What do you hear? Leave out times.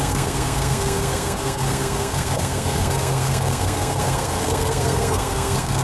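A steady engine drone.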